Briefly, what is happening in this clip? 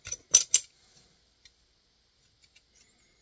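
Small metal channel pieces handled on a work mat: scattered light clicks and taps as they are picked up, set down and fitted against one another.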